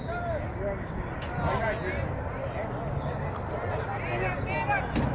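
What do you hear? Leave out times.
Overlapping shouts and calls from players and spectators, over a low rumble.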